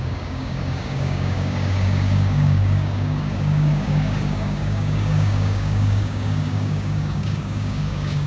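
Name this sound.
vehicle engine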